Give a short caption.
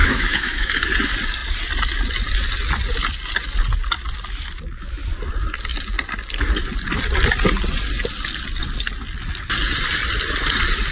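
Shoes skidding and crunching down a steep slope of loose shale scree, the flat stones clattering and scraping underfoot in a dense run of small clicks.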